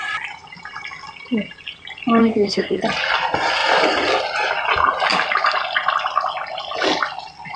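A spoon stirring thick, ghee-rich bread halwa in a steel pot: a continuous wet squelching with small scrapes and clicks against the metal, starting about two and a half seconds in.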